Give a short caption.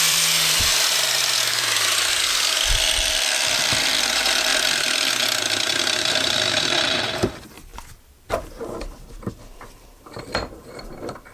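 Angle grinder with a scouring pad disc rough-polishing the steel head of a masonry hammer, running steadily with the disc against the metal.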